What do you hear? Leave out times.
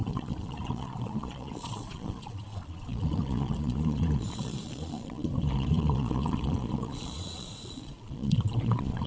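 Scuba divers breathing underwater through their regulators.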